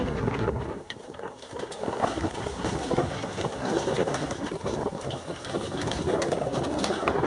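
Volvo L35GT compact wheel loader's diesel engine running under load, driving a Tokvam snowblower attachment that is throwing snow. The blower makes a steady churning noise that dips briefly about a second in.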